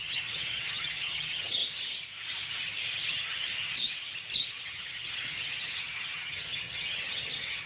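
Budgerigars chattering: a steady, dense twittering with short chirps on top.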